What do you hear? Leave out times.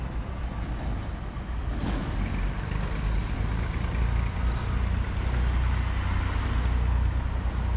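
Street traffic.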